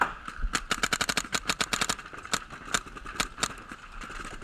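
Paintball markers firing: a rapid string of sharp pops about a second in, then scattered single shots.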